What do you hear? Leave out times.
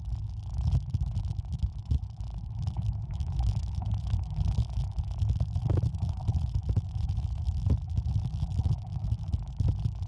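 Mountain bike rolling fast downhill over a rough gravel trail: a steady heavy low rumble with frequent clicks and knocks from the bike jolting over stones.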